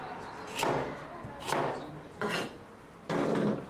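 A Chinese cleaver chopping red radish on a wooden cutting board: three sharp chops about a second apart, then a half-second scuff near the end.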